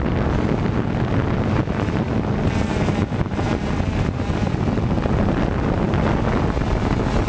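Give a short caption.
Quadcopter's electric motors and propellers running, with the rotor wash buffeting the GoPro's microphone.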